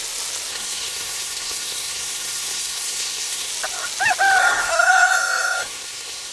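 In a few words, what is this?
frying eggs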